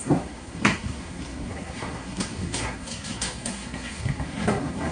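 Kittens running and chasing on a hardwood floor: irregular soft thumps and taps of their paws, with two louder thumps in the first second.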